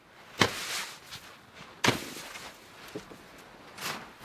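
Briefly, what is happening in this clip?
Snow shovels digging into deep, dry snow: sharp crunching strikes as a blade is driven in.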